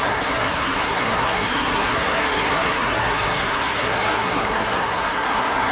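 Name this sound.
vehicle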